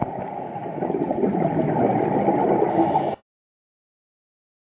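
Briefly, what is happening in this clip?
Muffled underwater rushing.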